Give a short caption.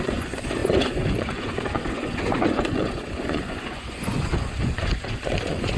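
Mountain bike being ridden. Wind buffets the microphone while the tyres rumble and the bike rattles and clicks over an uneven track.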